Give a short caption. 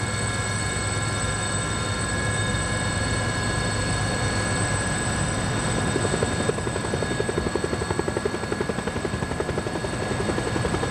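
Helicopter running close by, with a steady high turbine whine over a dense low rotor rumble.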